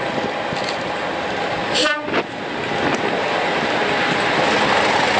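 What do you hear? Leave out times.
A pair of Class 37 diesel locomotives with English Electric V12 engines approaching and passing at speed under hard power, hauling a test train.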